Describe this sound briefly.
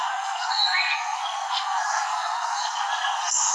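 Many birds chirping and singing at once, short calls and quick whistled glides overlapping, over a steady background hiss.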